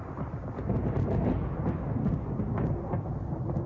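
Thunder rumbling continuously with sharp crackles through it, over a wash of rain.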